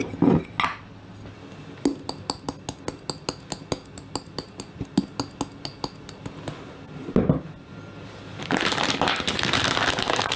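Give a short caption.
Quick, regular light taps and clicks, ending in a single knock.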